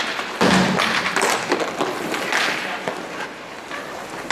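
Inline roller hockey play: a loud sharp clack of hockey stick and puck about half a second in, then several lighter clacks and the scraping of skate wheels on the plastic rink floor.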